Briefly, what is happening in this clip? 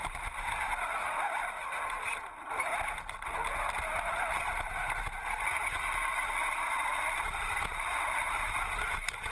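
Traxxas Bandit RC buggy with a brushless motor driving over dirt, heard from a camera mounted on the car: a steady noisy mix of motor, drivetrain and tyres on the ground.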